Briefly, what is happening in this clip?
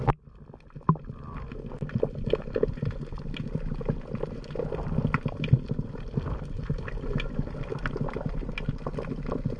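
Underwater sound picked up by a submerged camera: a muffled low rush of water, with many small clicks and crackles.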